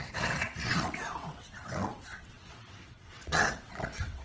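Boston terrier growling and grunting in short, irregular bursts, the loudest about three and a half seconds in.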